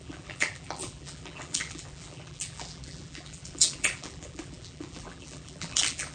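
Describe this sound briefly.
Bit-O-Honey candy wrappers crackling in fingers as the pieces are unwrapped, with quiet chewing.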